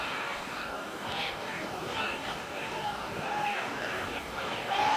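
Football crowd on the terraces, many voices shouting and calling over each other. About four and a half seconds in comes a sharp thud of the ball being kicked, with a loud held shout going up from the crowd on the kick.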